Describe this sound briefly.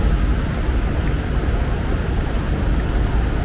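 City street ambience: a steady low rumble of traffic, with faint voices of passers-by now and then.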